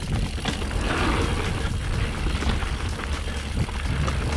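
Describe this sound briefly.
Mountain bike on a dirt trail: wind rumbling over the camera microphone, with tyre noise and scattered clicks and rattles from the bike.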